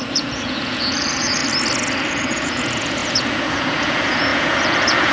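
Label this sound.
jet airliner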